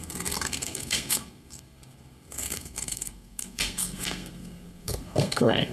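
Multi-bladed fringe scissors snipping through thin cardstock, cutting it into narrow strips, in a few short bouts of cuts separated by quiet pauses.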